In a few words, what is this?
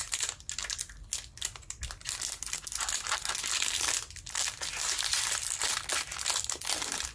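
plastic wrapper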